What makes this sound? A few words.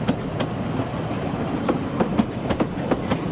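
steam train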